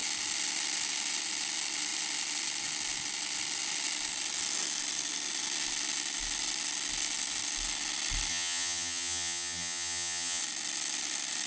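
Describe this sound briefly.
Meccano model helicopter's small motor and gearing running steadily, a constant high-pitched whir as it spins the main and tail rotors.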